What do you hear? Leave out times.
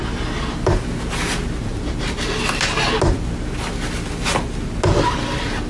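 A plastic scraper card scraping leftover chalk paste off a silkscreen transfer on a board.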